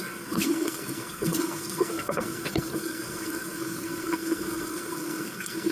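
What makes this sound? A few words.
water tap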